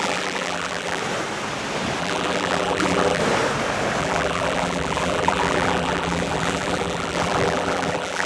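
Steady rushing of wind and choppy sea water, an even noise that swells a little now and then.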